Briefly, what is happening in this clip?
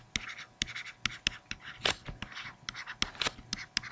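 Stylus tapping and scratching on a tablet as block-capital letters are handwritten: a faint, irregular run of clicks and short strokes.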